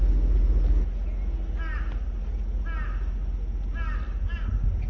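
A crow cawing repeatedly, short harsh calls about once a second from about two seconds in. It follows a low rumble in the first second that cuts off abruptly.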